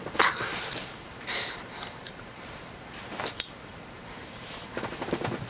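A dachshund rooting around on a bed: rustling bedding, a few short breathy sniffs, and scattered light taps and clinks, with one sharper tap about three seconds in.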